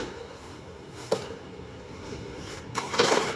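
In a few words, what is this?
mortar mixing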